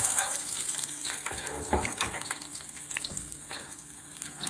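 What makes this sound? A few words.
deep fryer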